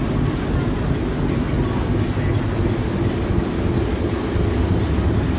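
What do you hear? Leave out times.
Diesel engine of a British Rail Class 08 shunter running steadily at low revs as the locomotive moves slowly along the track.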